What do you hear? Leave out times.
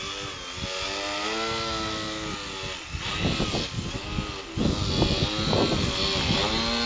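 Radio-controlled aerobatic model airplane's motor and propeller running continuously, the pitch swinging up and down again and again as the throttle is worked through low hovering and nose-up 3D manoeuvres.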